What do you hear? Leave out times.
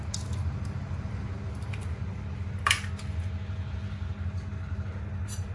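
Quail eggs being cracked open by hand over a small frying pan: light shell clicks and crunches.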